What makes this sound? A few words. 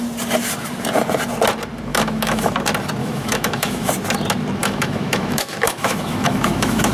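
plastic trim panel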